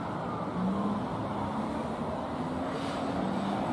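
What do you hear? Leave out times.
Sirens of passing emergency vehicles. First a fire engine's siren wails steadily while its engine rises in pitch as it pulls past.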